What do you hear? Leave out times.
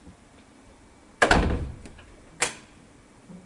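Inside a stationary commuter train car.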